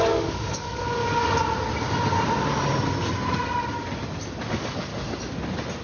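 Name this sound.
freight train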